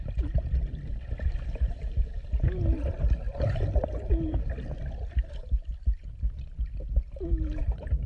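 Water heard through a camera held under the surface of a swimming pool: a steady, muffled low rumble of moving water.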